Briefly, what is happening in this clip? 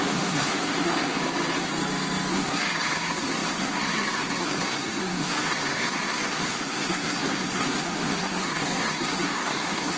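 Vermeer SC252 stump grinder running under load, its carbide-toothed cutter wheel grinding conifer roots and soil into chips.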